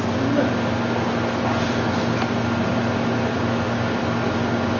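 Steady low mechanical hum with room noise, and a few faint snips of hair-cutting scissors about two to three seconds in.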